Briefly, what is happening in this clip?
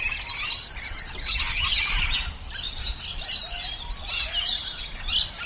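A flock of rainbow and scaly-breasted lorikeets chattering and screeching, many short shrill calls overlapping without a break.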